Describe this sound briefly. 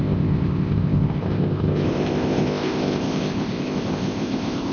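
Several quarter midget race cars' small engines running hard as the cars lap a dirt oval, a steady dense buzz of overlapping engines.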